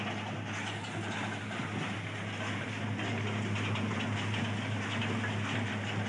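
Ice-loading machinery running with a steady low hum, while crushed ice slides down a metal chute into a steel hopper with a continuous hiss and fine rattle.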